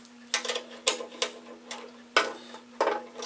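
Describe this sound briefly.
Irregular metallic clinks, taps and scrapes as steel mower-deck brackets, bolt and nut are handled and fitted together by hand, coming in clusters with short pauses. A steady low hum runs underneath.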